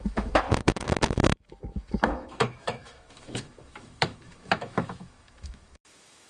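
Irregular clicks, knocks and rustling of handling as the washer's power cord is pulled from the wall outlet, stopping abruptly about six seconds in.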